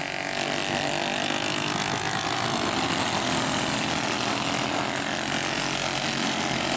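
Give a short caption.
Racing go-kart engines running hard as the karts lap the track. Their pitch rises and falls in repeated swells as they go around and pass by.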